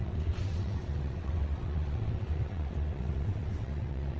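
Steady low background rumble, with a faint light click about half a second in.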